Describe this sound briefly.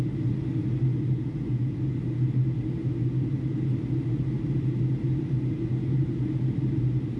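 Steady cabin drone of a Boeing 757-300 in flight on approach: engine and airflow noise heard from inside the cabin, low and even, with a faint steady high tone above it.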